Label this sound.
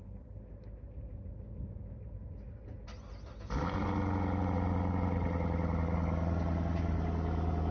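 car engine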